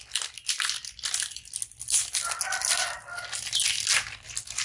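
Plastic snack wrapper crinkling and tearing as it is worked open by hand, a run of short, sharp crackles.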